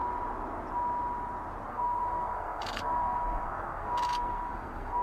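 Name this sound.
level crossing signal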